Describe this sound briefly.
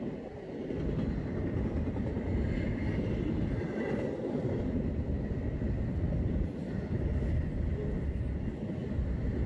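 Norfolk Southern double-stack intermodal train rolling past at speed: a loud, steady rumble and clatter of the car wheels on the rails.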